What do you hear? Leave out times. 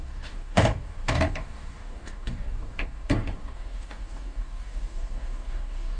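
Metal clunks and knocks of a steel double-bench swivel seat console being set down and shifted into place on a van's seat base.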